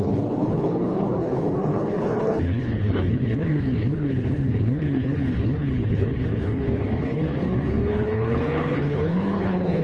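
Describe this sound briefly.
Sport motorcycle engines revving hard.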